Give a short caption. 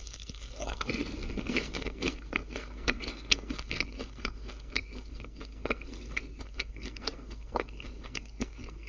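Close-miked biting and chewing of McDonald's cinnamon-sugar donut sticks, crunchy and moist.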